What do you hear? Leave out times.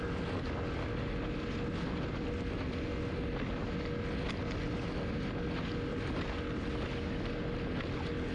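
Small skiff's outboard motor running steadily under way, with wind buffeting the microphone.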